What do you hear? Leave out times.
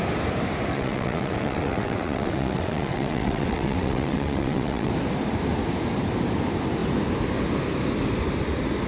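Steady rush of small waves washing over shallow water at a river mouth on the ocean, with a low rumble of wind on the microphone.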